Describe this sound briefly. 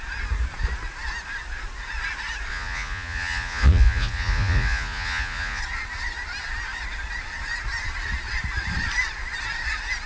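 A large flock of geese calling overhead: a steady, dense chatter of many overlapping honks.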